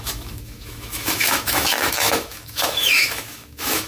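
Clear plastic wrapping crinkling and rustling in several bursts as wrapped paintings are pulled and shifted in a box, loudest about two seconds in.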